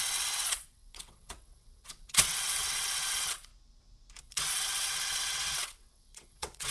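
Cordless power driver with a 10 mm socket spinning out the cam-cap bolts on a KTM 450 SX-F cylinder head. It runs in four short spurts of about a second each, one per bolt, with small clicks of handling in between.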